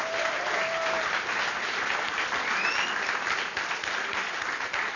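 Audience applauding: a dense, steady round of clapping from a seated crowd that starts just before and fades out just after.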